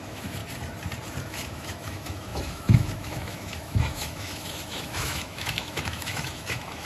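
Cloth rubbed and wiped over ceramic floor tiles by a rubber-gloved hand, with a few soft knocks on the floor, the loudest two about two and a half and three and a half seconds in.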